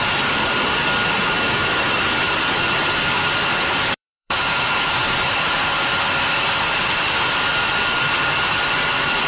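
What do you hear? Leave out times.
Jet aircraft engine running on the ground.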